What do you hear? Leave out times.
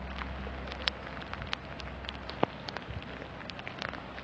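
Rain falling steadily, with scattered individual drops tapping sharply on a hard surface.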